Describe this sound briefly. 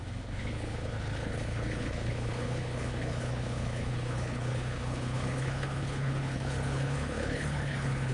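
ATV engine running steadily while the machine is ridden.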